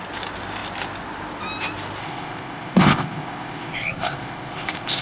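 Calico cat giving about four short, high meows as she comes toward the person with the food. A loud sharp knock comes about three seconds in, and a brief rustle near the end.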